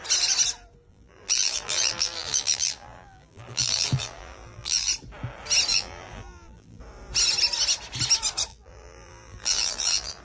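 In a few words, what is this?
parrot chick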